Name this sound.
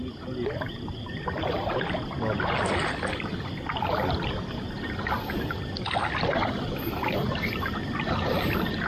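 water splashing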